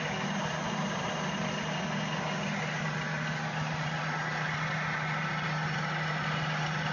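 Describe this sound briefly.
Central Machinery 12x36 metal lathe run at high speed by a VFD.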